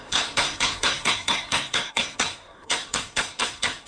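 Small steel hammer striking a strip of silver solder on the flat top of a steel bench vise, flattening its end thinner: a quick, even run of metal-on-metal strikes, about four a second, with a brief pause just past halfway.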